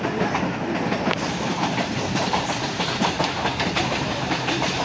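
Passenger train running along the track: a steady rumble and rattle of the carriage with faint clicking of the wheels on the rails, heard through an open carriage door.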